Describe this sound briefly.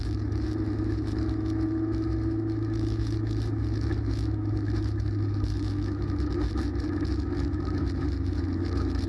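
Dirt-track race car's engine running hard, heard from inside the cockpit. Its pitch wavers and rises as the car laps the track.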